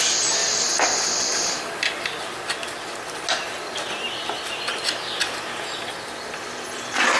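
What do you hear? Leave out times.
Scattered light metallic clicks and taps as the linkage parts of a tractor's power director clutch are handled and fitted, a few of them in quick clusters.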